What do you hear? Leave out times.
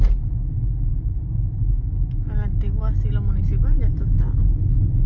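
Car cabin noise while driving slowly through town: a steady low rumble of engine and tyres on the road.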